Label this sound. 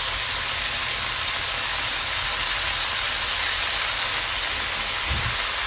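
frying chicken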